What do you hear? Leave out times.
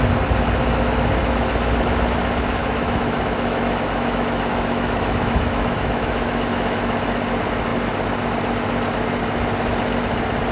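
Heavy diesel machinery running steadily: a Komatsu PC130 hydraulic excavator at work loading seed-potato bulk bags, with tractor engines running as well.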